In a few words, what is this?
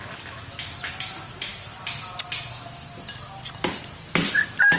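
rooster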